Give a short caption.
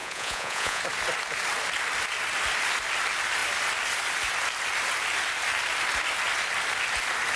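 Studio audience applauding steadily, many people clapping at once in response to a punchline.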